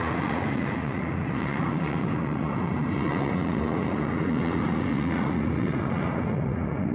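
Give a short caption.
Airplane engines close by and loud.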